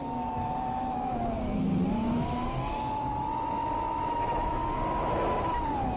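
Small FPV racing quadcopter (Eachine X220) in flight, its brushless motors and propellers whining, heard from the onboard camera. The whine's pitch falls as throttle is eased about a second in, climbs back and holds steady, then dips and rises again near the end, over a rushing noise.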